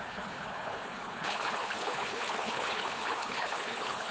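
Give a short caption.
Shallow mountain stream running over rocks, a steady rush of water that jumps abruptly louder or softer at several cuts.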